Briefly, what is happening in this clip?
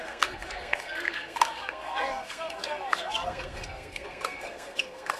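Pickleball paddles hitting a hard plastic ball in a rally: a series of sharp, irregular pops, with people talking around the court.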